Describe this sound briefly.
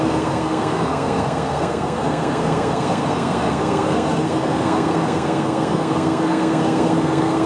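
Cabin noise of an Airbus A320-232 in its climb, heard from a seat over the wing: the steady rush of airflow and drone of its IAE V2500 turbofan engines.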